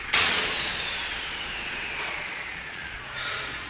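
A sudden loud metallic clang from a steel concrete fence-panel mold about a third of a second in, followed by a ringing whose tones slowly fall in pitch as it fades over about three seconds, over a steady low workshop hum.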